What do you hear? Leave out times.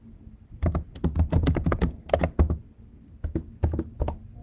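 Typing on a computer keyboard.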